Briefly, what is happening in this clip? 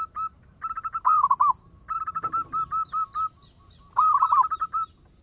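Local-strain zebra dove (perkutut) singing.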